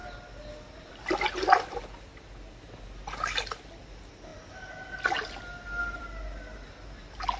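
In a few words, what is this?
wading water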